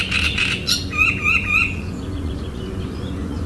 Roselière plage Chatillon, Chindrieux, France - Rousserole turdoïde.
Le chant criard de la rousserolle turdoïde un migrateur qui vient d'Afrique. Elle peut chanter jour et nuit.
Auvergne-Rhône-Alpes, France métropolitaine, France, 15 May 2004, 09:30